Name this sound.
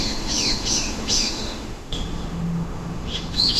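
songbirds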